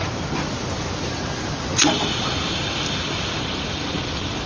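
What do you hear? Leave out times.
A few light clicks.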